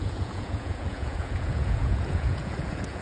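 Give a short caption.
Fast-running floodwater rushing steadily over and past a road, with wind buffeting the microphone.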